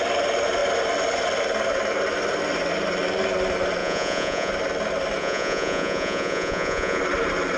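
Quadcopter flying overhead, its electric motors and propellers whirring, mixed with a simulated helicopter engine played by an onboard MrRCSound V4.1 sound system through transducers mounted on a foam resonator. The sound runs steadily without a break.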